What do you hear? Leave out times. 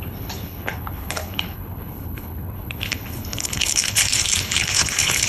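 Paper wrapper around a burger-shaped dog treat crinkling and tearing as it is unwrapped by hand.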